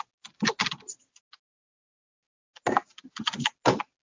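Computer keyboard typing in two quick runs of keystrokes: one in the first second and a half, then a pause, then another run near the end.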